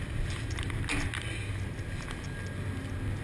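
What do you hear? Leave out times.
Steady low rumble of the ship underway at sea, with scattered footsteps and knocks on the steel deck.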